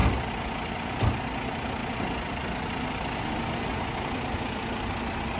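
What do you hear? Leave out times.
Fire engine's diesel engine idling steadily.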